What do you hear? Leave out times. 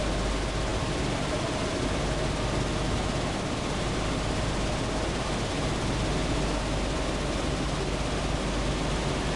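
Sunflower seed hulling machine running: a loud, steady, even noise with a faint hum and a low rumble underneath, unchanging throughout.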